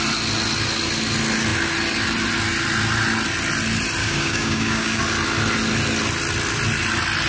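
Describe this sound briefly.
Automatic wood round-bar sanding machine running, with a loud grinding hiss from the sanding heads and dust spout as wooden bars feed through.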